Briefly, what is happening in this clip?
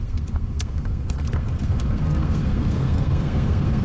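Ford 6.7L Power Stroke V8 turbo-diesel idling with a steady low rumble while the truck's factory radio is tried.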